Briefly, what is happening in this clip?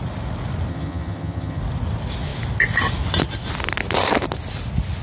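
Pot of meat simmering on a small wood-pellet camp stove, giving a steady high hiss.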